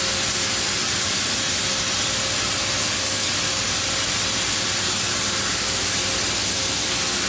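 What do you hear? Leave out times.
OKK HM1250S horizontal machining center running under power: a steady hiss with a low hum and a few faint steady tones underneath.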